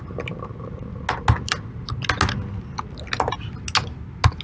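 Typing on a computer keyboard: irregular key clicks in short quick runs separated by brief pauses.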